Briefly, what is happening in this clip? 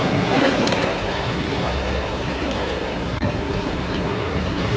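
Steady rush of water along the hull of a sailboat under sail, mixed with wind buffeting the microphone.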